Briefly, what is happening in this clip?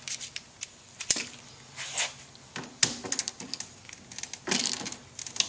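Hand screwdriver backing out the bolts that hold a wooden seat frame to a canoe gunwale: rapid, irregular mechanical clicking throughout, with a few louder knocks.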